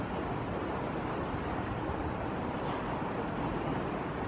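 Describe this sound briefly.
Steady rush of shallow stream water running over rocks.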